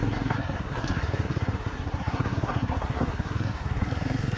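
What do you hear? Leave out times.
Motorcycle engine running steadily as it rides over a loose gravel track, with the tyres crunching and rattling on the stones.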